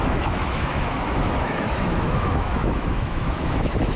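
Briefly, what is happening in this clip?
Water rushing and an inflatable raft rumbling down a WhiteWater West raft slide, with wind buffeting the ride camera's microphone.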